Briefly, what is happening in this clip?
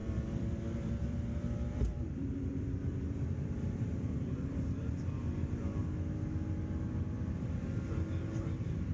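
BMW E36 straight-six engines running, heard from inside one of the cars.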